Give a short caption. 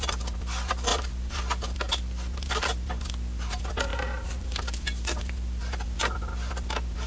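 Felt-tip marker scratching along a steel truck frame rail in short, irregular strokes, with light clicks of a metal straightedge against the rail, as the sections to be cut out are cross-hatched.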